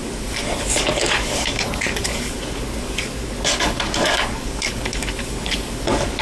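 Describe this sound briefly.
Plastic LEGO bricks clicking and clattering as pieces are handled and pressed together: irregular sharp clicks, several in quick clusters.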